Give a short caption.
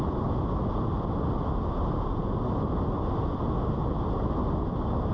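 Steady, muffled road and wind noise of a car driving, unchanging throughout.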